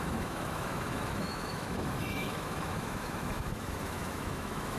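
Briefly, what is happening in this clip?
City road traffic heard from a moving motorcycle: a steady rumble of engine and road noise.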